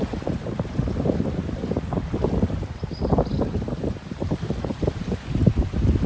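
Wind buffeting the microphone, an uneven low rumble, over small waves washing onto a sandy shore.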